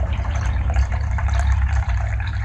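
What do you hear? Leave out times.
Small tiered tabletop fountain running, water trickling and splashing steadily from tier to tier, over a steady low hum.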